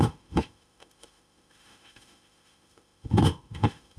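Corner rounder punch pressed down on cardstock corners, making sharp clunks: two close together at the start and two more near the end, the loudest of them about three and a half seconds in.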